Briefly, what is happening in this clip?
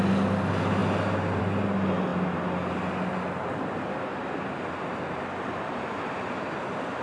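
Steady road traffic noise from passing cars and trucks.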